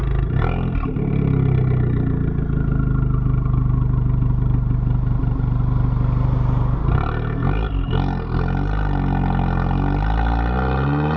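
Abarth 695 Biposto's turbocharged 1.4-litre four-cylinder through its Akrapovic exhaust, heard close at the tailpipe while driving: a steady note at constant revs, then the pitch climbs under acceleration over the last few seconds.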